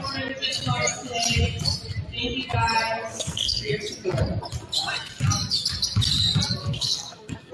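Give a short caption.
Basketballs bouncing on a hardwood gym floor, several short thuds in irregular succession, with indistinct voices in the background.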